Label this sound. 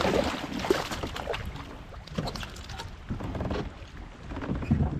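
fish splashing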